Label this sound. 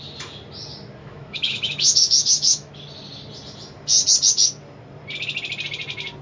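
songbird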